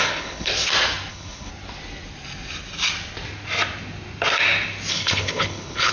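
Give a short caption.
Metal putty knife scraping and spreading wood putty over bare wood, in short, irregular strokes with sharp scrapes and clicks.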